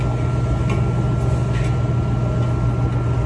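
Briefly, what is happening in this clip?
Evaporator fan motor in a refrigerated produce display case running, a steady low hum with a faint steady high whine above it.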